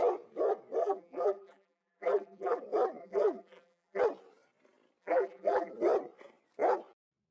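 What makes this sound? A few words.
sheep and dog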